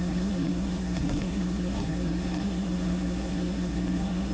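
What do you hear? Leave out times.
Steady low electrical hum with a few faint clicks, and no other sound: the bare soundtrack of silent archival film.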